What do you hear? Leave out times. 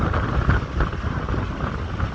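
Wind buffeting the microphone of a phone held out on a tall tower swing ride as it spins at height: a steady, rough rumble with a constant rushing noise above it.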